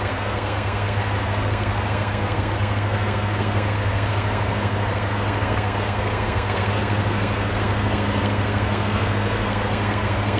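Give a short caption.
Distant diesel freight locomotives approaching, their low engine drone growing slowly louder.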